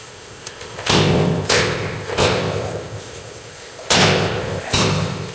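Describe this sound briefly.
Aikidoka landing breakfalls on tatami mats.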